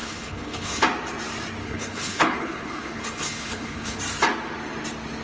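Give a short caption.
Plastic film agglomerator running with a steady hum.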